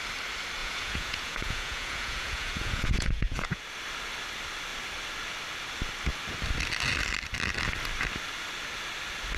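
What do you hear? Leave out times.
Steady rushing of a large waterfall.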